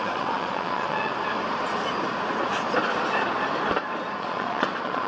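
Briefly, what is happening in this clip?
Heavy construction machinery running.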